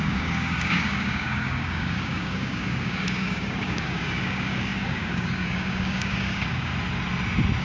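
Case IH tractor's diesel engine running steadily as it drives past hauling a digestate tanker, with a few light clicks and one thump about seven and a half seconds in.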